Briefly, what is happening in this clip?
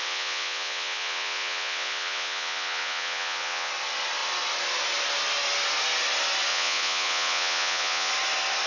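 Engines of a multi-engine unlimited modified pulling tractor at full throttle under load.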